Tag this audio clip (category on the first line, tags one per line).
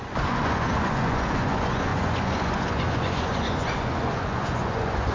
Soundscapes > Nature
Collserola
CotorretaPitgris
Nature